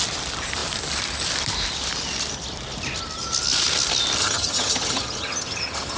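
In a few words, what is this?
rustling leaves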